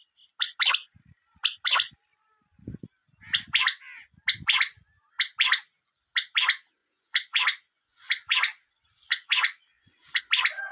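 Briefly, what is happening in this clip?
Common quail calling.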